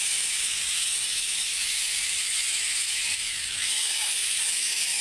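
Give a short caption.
Electric gear motors and gearboxes of a radio-controlled Elenco OWI All Terrain Robot forklift kit whirring and rattling as the tracked robot drives.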